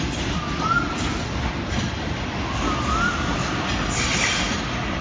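Sydney Trains Waratah double-deck electric train arriving at the platform: a steady rumble of wheels on rail with two short rising whines about two seconds apart, and a brief hiss about four seconds in.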